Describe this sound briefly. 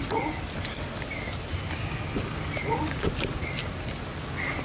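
Forest ambience.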